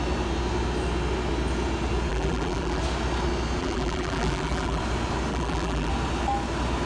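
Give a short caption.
Bobcat compact track loader's diesel engine running steadily.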